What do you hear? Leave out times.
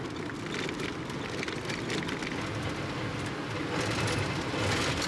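Engine and road noise heard from inside a moving car, loud and steady, with the engine note shifting in pitch a few times.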